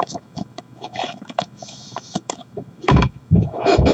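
Trading card being handled and slid into a clear plastic sleeve: soft clicks and crinkling of plastic, a sharp tap about three seconds in, then about a second of rustling near the end.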